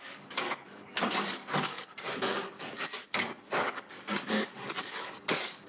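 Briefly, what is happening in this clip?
Hard plastic trim and the front-trunk tub of a Tesla Model S being handled and worked loose by hand: irregular knocks and clatter with rubbing and scraping between them.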